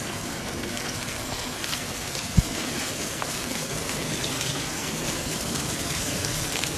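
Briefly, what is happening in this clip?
Advancing blocky ʻaʻā lava flow crackling and clinking as its cooled crust breaks up and chunks tumble off the glowing front, a dense patter of small cracks like rain.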